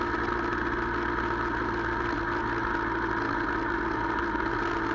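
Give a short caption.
Motorcycle engine running steadily at road speed, picked up by a microphone on the bike itself; its note drifts a little up and down with the throttle.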